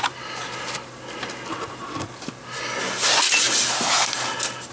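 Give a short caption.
Irregular metallic clinks and knocks of hand tools and exhaust parts as a Honda GL1500 motorcycle's exhaust is swung back into place and fitted.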